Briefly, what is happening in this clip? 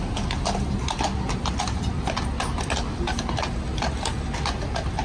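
Shod hooves of a Life Guards cavalry horse clip-clopping at a walk on stone paving.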